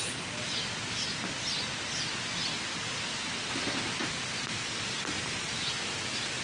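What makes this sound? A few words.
wood fire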